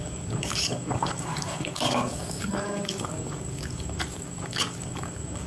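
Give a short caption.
Close-miked chewing and slurping of spicy Maggi noodles, with a few sharp clicks of a metal fork against the plate.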